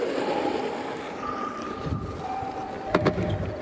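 Longboard wheels rolling over asphalt, with wind rushing on the microphone, and a couple of sharp clicks about three seconds in.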